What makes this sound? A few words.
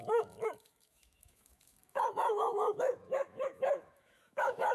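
dog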